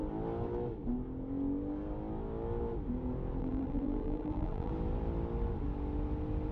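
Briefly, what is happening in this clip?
BMW G80 M3's twin-turbo inline-six with an aftermarket midpipe, heard from inside the cabin under hard acceleration.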